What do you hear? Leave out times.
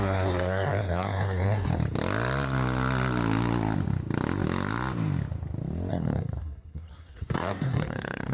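Enduro dirt bike engine revving hard and unevenly under load on a steep muddy hill climb.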